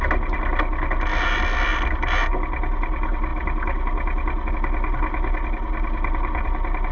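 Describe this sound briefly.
Sailboat's outboard motor running steadily at a constant speed.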